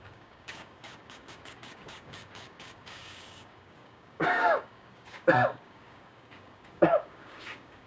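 An old aerosol can of oven cleaner sprays in a run of short hissing spurts and then one longer hiss. This is followed by a man coughing hard three times and again near the end, choking on the oven-cleaner fumes without a respirator.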